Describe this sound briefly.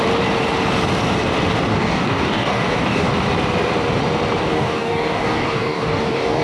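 BMW K1200GT four-cylinder motorcycle under way in the rain: steady engine, wind and wet-road tyre noise.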